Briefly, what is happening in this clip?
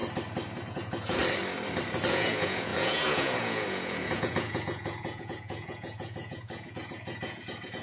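Kawasaki Ninja 150 RR two-stroke single-cylinder engine on its stock exhaust, kick-started and catching at once.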